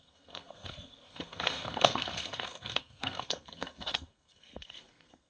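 A large clear plastic bag of popcorn crinkling and rustling as it is handled, for about four seconds, followed by a few faint taps.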